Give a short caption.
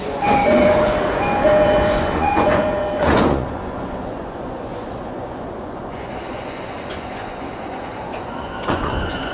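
Inside an E233-series electric motor car.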